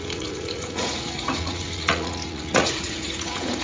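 Hot oil sizzling in a kadhai as stuffed pointed gourds (parwal) go in to fry, with a few sharp crackles.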